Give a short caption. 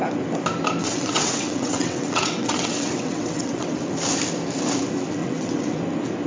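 Thin plastic bags rustling and crinkling as food is packed into them by hand, with small knocks, over a steady low hum.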